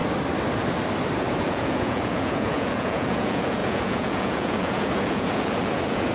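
Whitewater mountain river rushing steadily below.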